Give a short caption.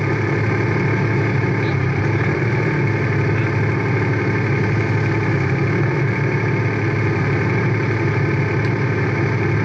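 Race car engine idling steadily on the grid, heard from the cockpit.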